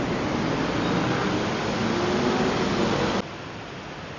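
Busy road traffic, the steady mixed noise of car and motorbike engines on a multi-lane street below. About three and a half seconds in it cuts off abruptly to the quieter, low background hum of a large station concourse.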